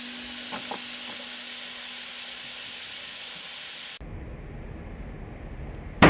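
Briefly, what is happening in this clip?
A microwave oven hums.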